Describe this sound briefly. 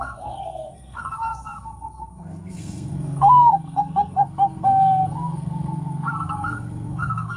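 Zebra dove (perkutut) hen calling.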